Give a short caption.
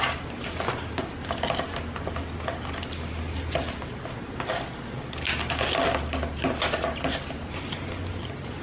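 Dry sphagnum moss crackling and rustling as it is pulled apart and pressed into the bottom of a plastic plant pot, in irregular small clicks and scratches.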